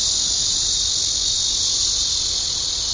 永華機械站, Guangxing Rd., Bade Dist. - Cicadas cry
Cicadas, Traffic sound